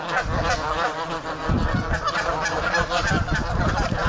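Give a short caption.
A flock of Canada geese honking, many calls overlapping without a break. The geese are acting as though mating season has begun.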